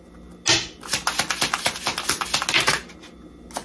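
A deck of tarot cards being shuffled by hand: a sharp snap, then a quick run of card clicks for about two seconds.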